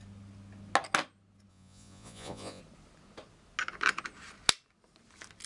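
A Nikon camera body being handled and fitted with a lens adapter: a loud double click about a second in, then scattered small clicks and rattles, and one sharp click near the end. A low steady hum stops just after the first clicks.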